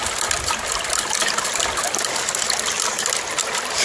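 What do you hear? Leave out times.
Stream water running through an aluminium gold-prospecting sluice box, with gravel and small stones ticking and rattling as they are washed over the riffles and mat.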